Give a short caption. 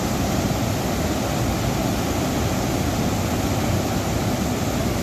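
Water pouring over a full village tank's surplus weir (mattadi) and tumbling down the spillway: a loud, steady rush of falling, churning water.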